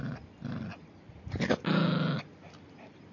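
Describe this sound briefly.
A young puppy growling in a string of short bursts.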